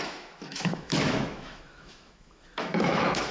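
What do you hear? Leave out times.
Repeated knocks and bangs of a steel pry bar working loose a maple-spindle wooden stair rail.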